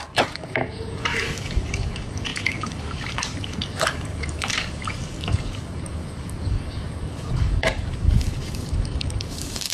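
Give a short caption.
Plastic spoon tossing raw shrimp and wet chili paste in a mortar.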